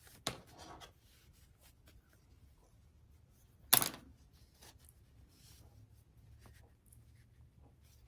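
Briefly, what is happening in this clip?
Muslin fabric rustling and rubbing as a sewn piece is turned right side out by hand and pushed out with a chopstick, with scattered light clicks and taps.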